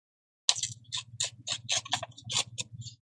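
A page of paper being torn by hand: a run of quick crackling rips starting about half a second in and lasting about two and a half seconds.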